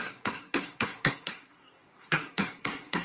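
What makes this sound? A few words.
mallet and chisel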